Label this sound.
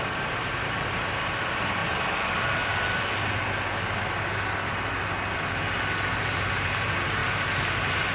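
tractor engine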